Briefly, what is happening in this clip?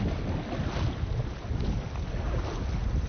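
Wind buffeting the microphone.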